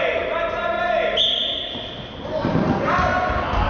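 A referee's whistle gives one short blast about one and a half seconds in, signalling the start of a dodgeball point, among players' shouts echoing in a large sports hall. Thuds of feet and balls on the court follow in the second half as play begins.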